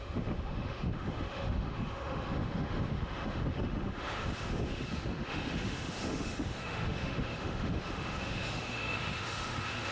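BNSF GE ES44C4 and ES44DC diesel-electric locomotives leading a double-stack intermodal train as they approach and pass. The engines run with a deep rumble and a steady high whine that grows louder from about three and a half seconds in as the units draw near.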